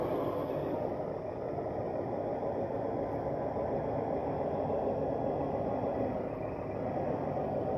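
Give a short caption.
HG-P408 RC Humvee running as it pushes snow with its front plow: a steady vehicle noise that swells and eases a little as it drives.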